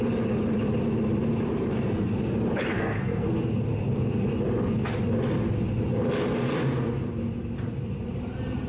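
Show cars' engines idling steadily, with a few short clicks or knocks over the running.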